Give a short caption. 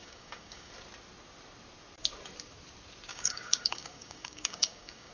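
Small sharp clicks and scrapes of a Swiss Army knife blade cutting into a plastic bottle cap, with the cap and knife handled in the fingers.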